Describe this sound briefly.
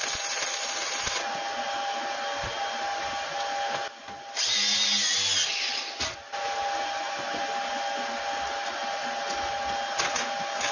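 Electric arc welding on steel angle iron and rebar.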